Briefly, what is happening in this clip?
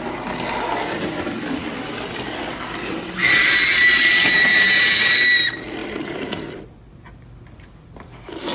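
Vintage Playart model locomotive running along the track, its exposed motor and worm-gear drive making a loud, grinding whir.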